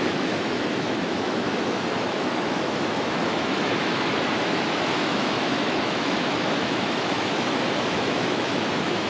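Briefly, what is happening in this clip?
Steady rush of water, an even noise with only slight swells and no breaks.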